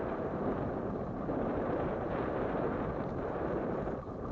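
Steady low rushing of wind buffeting the microphone of a camera moving along on a bicycle.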